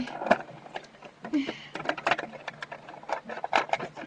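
Light plastic clicks and taps, with some rustling, as a Littlest Pet Shop figure is handled at the door of a plastic toy playset and the door is swung open. A couple of brief vocal sounds come in near the start and again about one and a half seconds in.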